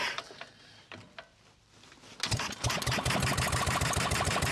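Cold start on choke of a 1930s Dennis Z-type mower engine, hand-cranked with its starting handle. A couple of seconds of cranking clicks come first; then the engine catches and runs with an even beat of about six firing pulses a second.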